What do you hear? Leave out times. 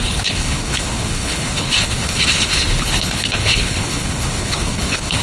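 Thin watercolour-painted pages of a Hobonichi Techo planner rustling and crinkling as they are turned by hand one after another, in short scattered crackles.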